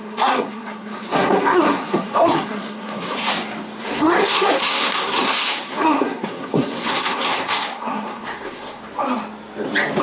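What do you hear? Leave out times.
Belgian Malinois biting into a padded protection bite suit and thrashing its head, making repeated irregular scuffs and knocks. The dog's vocal sounds and a man's voice come in at times.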